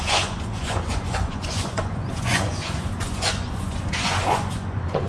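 Irregular scuffs and light knocks from two people moving and sparring with blades, a dozen or so short bursts, over a low steady rumble.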